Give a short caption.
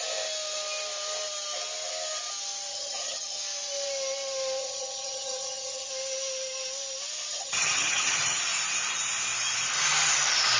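Corded circular saw running and cutting through a plywood sheet: a steady motor whine over the hiss of the blade in the wood.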